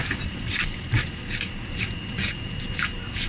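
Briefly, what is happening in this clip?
A hand mixing sliced, soaked dried mushrooms in a soy sauce and cornstarch marinade in a ceramic bowl.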